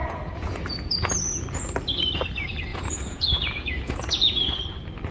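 A small songbird singing a run of high, quick notes, then several fast falling phrases in the second half. Faint footsteps on a dirt path lie underneath.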